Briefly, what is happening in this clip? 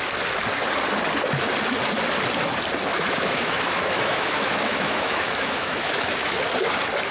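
Small ocean waves lapping and splashing at the shore.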